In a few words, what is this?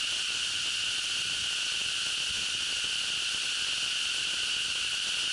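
cicada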